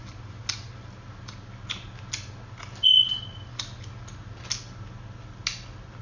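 Close-up eating sounds: irregular wet clicks and smacks from chewing and handling seafood-boil food. About two and a half seconds in there is one short, loud, high ring that fades quickly.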